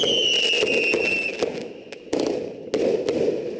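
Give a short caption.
Fireworks going off in a rapid, almost unbroken run of bangs and crackling bursts.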